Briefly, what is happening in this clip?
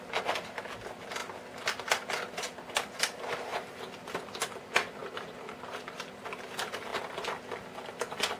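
Clear plastic action-figure packaging handled while its wire twist ties are undone by hand: irregular crinkling and clicking of stiff plastic.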